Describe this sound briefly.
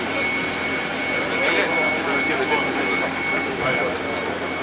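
Indistinct voices over a steady mechanical hum with a constant high-pitched whine, the background of an airfield apron.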